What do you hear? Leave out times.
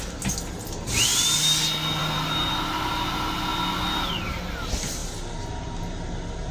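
Toilet on a Long Island Rail Road M7 railcar flushing.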